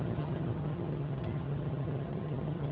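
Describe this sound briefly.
Cabin noise of a moving bus: a steady engine and road rumble.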